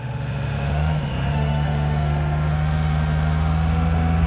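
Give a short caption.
Sky Engines Boxer 220s paramotor engine and propeller running steadily in flight.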